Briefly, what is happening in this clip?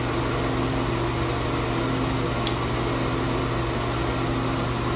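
Steady hum of a fan motor running, with a few low steady tones in it.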